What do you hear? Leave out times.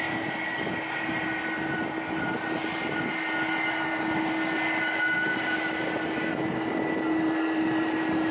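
Jet airliner engines as an aircraft passes on its landing approach.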